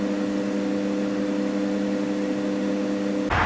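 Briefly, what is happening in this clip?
A steady hum made of a few held tones.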